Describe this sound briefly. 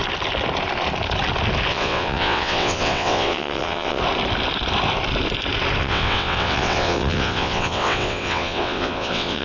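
Mountain bike rolling fast down a rough dirt singletrack: a continuous crunching of tyres over gravel and stones with small rattles and clicks from the bike, over a low rumble.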